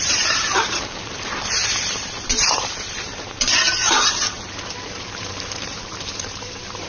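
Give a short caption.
Goat intestine frying in oil in a steel kadai, sizzling in surges, while a metal spatula stirs and scrapes against the pan.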